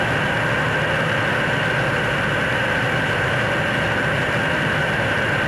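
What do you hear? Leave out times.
Nuri third-stage 7-ton-class kerosene and liquid-oxygen rocket engine firing in steady-state during a long-duration hot-fire test on an altitude-simulation stand: a constant loud rushing noise with a steady high tone running through it.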